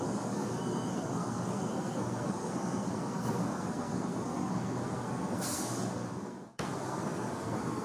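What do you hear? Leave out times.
Shanghai Metro Line 1 train running: a steady rumble of wheels and rail noise with a low hum.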